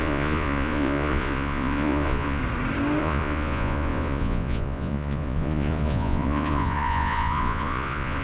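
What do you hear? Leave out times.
BMW E36's straight-six engine revving up and down over and over as the car drifts.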